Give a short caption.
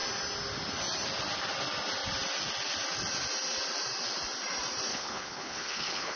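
ALZRC 450-size electric RC helicopter flying overhead.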